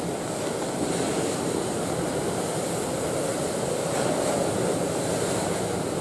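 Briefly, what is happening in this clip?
Heavy storm surf driven by a typhoon, breaking continuously in strong wind, in a steady, unbroken wash of noise.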